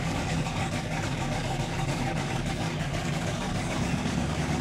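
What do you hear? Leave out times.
Bigfoot 5 monster truck's engine running steadily at low speed as the truck crawls and steers, with no revving.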